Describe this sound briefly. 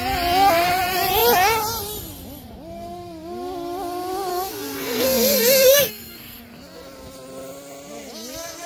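1/8-scale nitro RC buggy's small two-stroke glow engine running: it holds a fairly steady high idle with a few short throttle blips.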